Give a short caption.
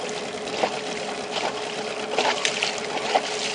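Water splashing and slapping against the hull of an inflatable boat under way at slow speed, over a steady motor hum.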